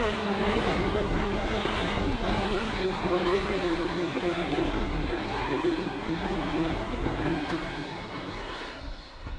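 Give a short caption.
A yellow Seibu electric commuter train passing over a level crossing.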